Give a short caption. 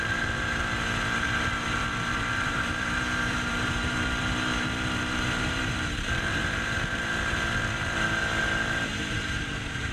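Dirt bike engine running on the move.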